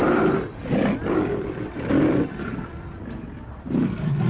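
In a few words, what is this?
lion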